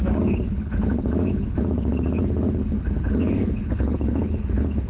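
ATV engine running under throttle during an off-road ride, loud and steady with small dips in load.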